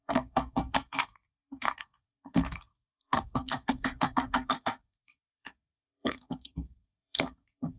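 Wooden spoon stirring a watery slime mixture in a glass bowl, making short wet strokes and clicks against the glass. The strokes come in short runs, a quick series of about five or six a second in the middle, with dead silence between the runs.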